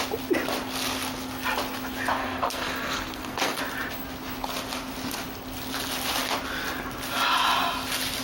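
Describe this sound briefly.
A kitten attacking a plastic-wrapped four-pack of toilet paper, knocking it over and shoving it across a tile floor in scattered sharp knocks.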